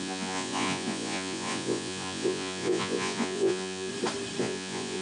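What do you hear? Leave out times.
Liquid in a glass vessel bubbling faintly: scattered small pops, ticks and short gurgling blips at an uneven pace.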